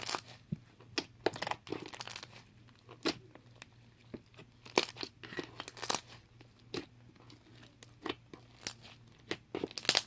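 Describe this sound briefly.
White slime with rice mixed in being stretched and squished by hand, giving irregular crackles, pops and tearing sounds.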